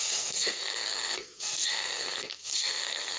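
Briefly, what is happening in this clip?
IPR (injection pressure regulator) valve from a 6.0L Powerstroke clicking as its solenoid is energized by touching battery leads to its terminals: a few sharp clicks at irregular intervals over a steady hiss. The clicking is the sign of a working valve.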